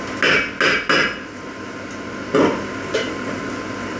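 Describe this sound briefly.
Metal pots, pan lids and utensils knocking and clinking on a stovetop: scattered sharp clacks, several in quick clusters, with two brief ringing pings, over a faint steady hum.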